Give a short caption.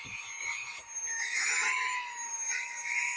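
Small cordless handheld car vacuum cleaner running with a steady high motor whine, its suction hiss swelling and fading as the nozzle is worked over car seats and into console crevices, with scattered small knocks of the nozzle and debris.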